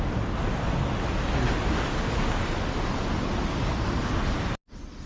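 Turbulent water pouring and churning into a concrete basin: a loud, steady rush that cuts off abruptly about four and a half seconds in, leaving only faint outdoor background.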